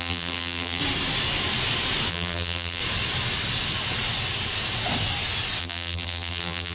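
Steam locomotive standing at the platform, hissing steam steadily over a low rumble.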